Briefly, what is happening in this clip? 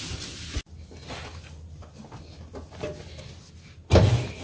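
Cloth wiping and scrubbing over an electric stove's coil burners and a stainless-steel range hood, in many short rubbing strokes.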